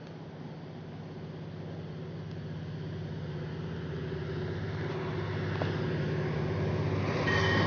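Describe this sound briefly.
GO Transit diesel-hauled commuter train approaching and passing at speed.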